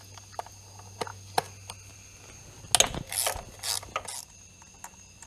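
Quarter-inch-drive ratchet with a 10 mm socket clicking as a bolt is backed out. A few scattered clicks come first, then a run of louder ratcheting strokes about two and a half seconds in, over a faint steady hum.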